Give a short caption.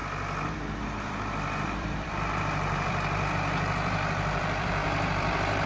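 Zetor Forterra 140 HSX tractor's four-cylinder diesel engine running steadily while it pulls a log-loaded forestry trailer.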